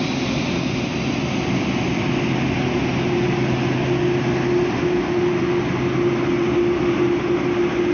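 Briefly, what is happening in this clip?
Boeing 747-8's GEnx-2B jet engines running at taxi idle as the airliner taxis slowly past close by.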